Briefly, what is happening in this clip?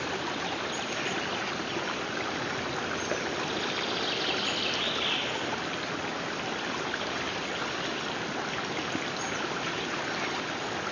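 Outdoor meadow ambience: a faint, steady rushing noise.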